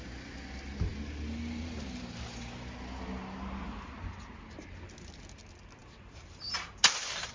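A car engine running in the car park, a low hum whose pitch shifts slightly over a few seconds. A sharp knock comes about half a second in, and two sharp clacks near the end are the loudest sounds.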